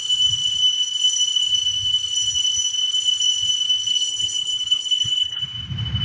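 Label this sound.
bell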